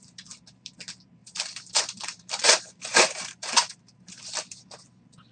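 Foil trading-card pack wrapper being torn open and crinkled, a run of irregular crackling bursts that are loudest in the middle.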